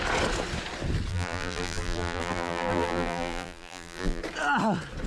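Wind buffeting the microphone and mountain bike tyres rolling fast over a dirt trail, with rattles and knocks. About four seconds in it drops briefly, then a knock and a short tone that slides down in pitch.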